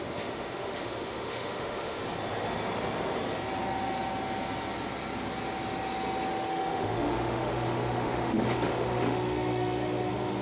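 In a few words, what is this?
printer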